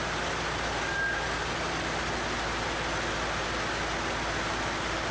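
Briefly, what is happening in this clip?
Whipple-supercharged Ford 4.6L three-valve V8 in a Mustang running steadily at low speed on a chassis dyno, mixed with the steady loud rush of the dyno's cooling fans.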